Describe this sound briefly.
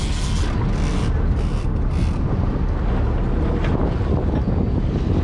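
Wind buffeting the microphone over the steady low wash of the sea against the boat.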